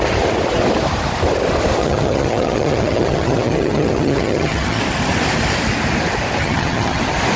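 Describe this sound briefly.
Sea waves breaking over rocks and concrete tetrapods: a continuous rushing surf that swells and eases as each wave comes in and washes back.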